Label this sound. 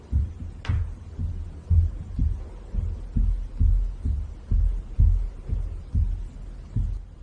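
jelly balloon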